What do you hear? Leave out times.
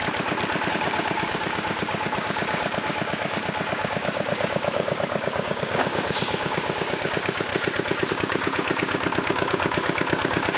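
A small engine running steadily with a rapid, even pulsing beat, with a few sharp knocks standing out from it.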